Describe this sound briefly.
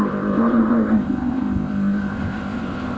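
Benelli TNT 600i's inline four-cylinder engine under way, its pitch climbing and falling as it accelerates through the revs and eases off.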